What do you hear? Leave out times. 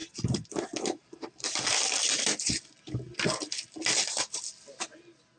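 Cardboard boxes of trading cards being handled: a box slid off a stack, its cardboard lid pulled off and the inner box drawn out, heard as several separate scraping rubs of cardboard.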